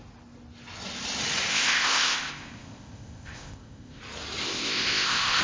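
Water spray hissing across a wet rug in two sweeps, each swelling and fading over about two seconds.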